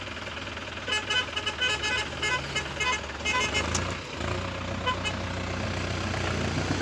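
Vehicle engines running under load as a tractor tows a pickup up out of mud on a rope. About a second in, a vehicle horn sounds a rapid string of short toots for about two and a half seconds. Then the engine note dips briefly and comes back stronger.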